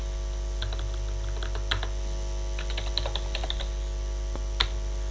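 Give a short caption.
Computer keyboard keys being typed, faint clicks in short quick runs with one sharper keystroke late on. A steady electrical mains hum runs underneath.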